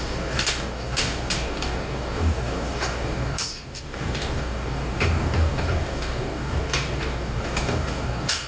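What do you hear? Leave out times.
Irregular light metallic clicks and scrapes of a pick tool prying at a steel snap ring in its groove inside a 41TE automatic transmission case, over a steady low shop hum.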